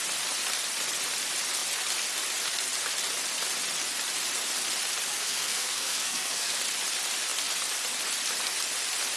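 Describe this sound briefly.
Rain falling steadily: an even, unbroken hiss of drops that holds at the same level throughout, with no thunder.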